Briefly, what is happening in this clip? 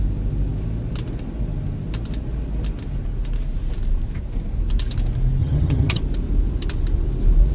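Steady low rumble of motor traffic on a main road, with scattered light clicks and rattles.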